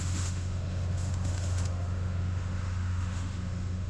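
A steel shovel blade jabbed into root-laced red clay, crunching and scraping in two short bursts in the first two seconds. Under it runs the steady low drone of idling heavy-equipment diesel engines.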